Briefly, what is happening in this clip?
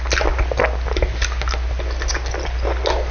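Close-miked eating sounds: a person chewing mouthfuls of spicy instant noodles and biting into a sausage, with many irregular wet clicks and smacks.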